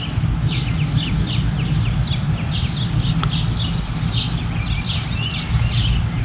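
Small birds chirping and singing, many short quick notes several times a second, over a steady low rumble.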